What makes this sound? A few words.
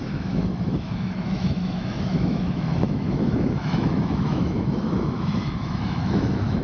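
jet engine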